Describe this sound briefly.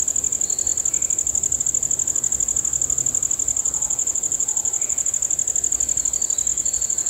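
A steady, high-pitched insect drone that never lets up, with faint short chirps scattered over it.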